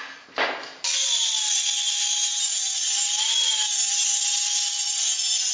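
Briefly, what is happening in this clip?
Angle grinder with a flap disc grinding down the welded corner of a steel square-tube joint. A few short scrapes and knocks come first.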